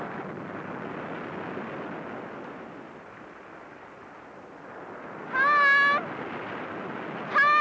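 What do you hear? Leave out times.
Surf washing against the rocky shore, steady throughout.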